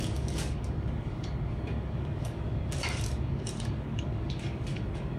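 Light clicks and knocks of hands handling a silver metal Colt M1911A1 airsoft pistol, scattered and irregular, the most distinct about three seconds in, over a steady low hum.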